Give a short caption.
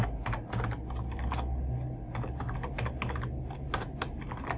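Typing on a computer keyboard.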